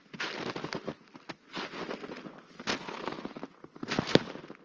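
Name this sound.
footsteps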